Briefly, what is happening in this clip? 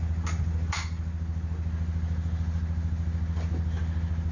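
Clicks and clacks of a Crosman Model 70 CO2 air rifle's bolt and action being worked by hand.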